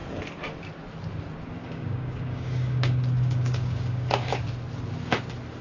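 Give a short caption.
Plastic bubble wrap rustling and crackling as a boxed Funko Pop figure is unwrapped by hand, with scattered sharp crackles.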